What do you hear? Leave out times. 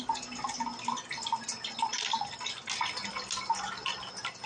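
Aquarium water dripping and trickling faintly, with many small irregular ticks.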